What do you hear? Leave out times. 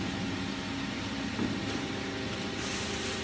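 Two-roll silicone mixing mill running steadily, a hum with several steady tones as blue silicone compound is worked between its steel rolls.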